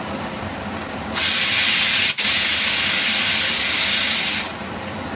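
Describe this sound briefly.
Pressure cooker venting steam as its weight valve is lifted by hand.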